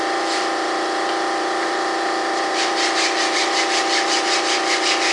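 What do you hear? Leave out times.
Electric belt sander running with a steady motor hum while wood is pressed against the belt, making a dense, fast rasping.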